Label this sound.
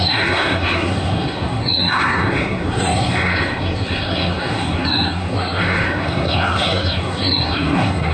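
crow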